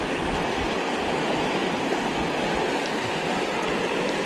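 Steady rushing of a river flowing fast over a rock bar and through rapids.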